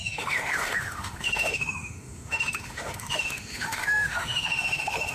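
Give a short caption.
Birds calling.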